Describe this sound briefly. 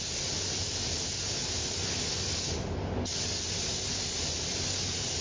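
Gravity-feed paint spray gun hissing steadily as compressed air atomises sealer primer onto a bumper.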